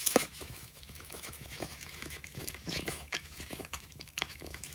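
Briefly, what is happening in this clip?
A cat eating soft canned therapeutic-diet food off a paper plate.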